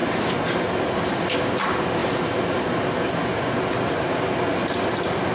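Scattered light kitchen taps and clicks over a steady hiss, with one sharper clink about one and a half seconds in, as seasoning is handled at the pot.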